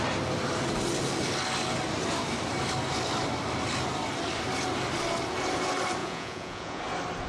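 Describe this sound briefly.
Railroad cars rolling on the track with rhythmic clacking over rail joints and high steel-wheel squeal.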